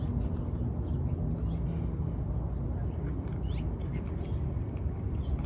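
Someone quietly chewing food close to a microphone, over a steady low background rumble.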